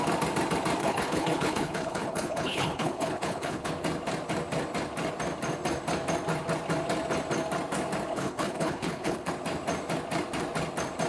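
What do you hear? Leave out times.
CNY E960 computerised embroidery machine stitching out a design: a rapid, even needle rhythm.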